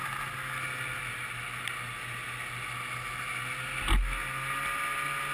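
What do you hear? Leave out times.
1995 Ski-Doo Grand Touring's two-stroke engine running under way on a snowmobile trail.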